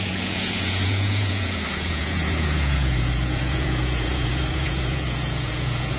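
Diesel engine of an intercity coach bus driving past and pulling away uphill, a steady low drone whose note drops about one and a half seconds in, with tyre hiss on the wet road.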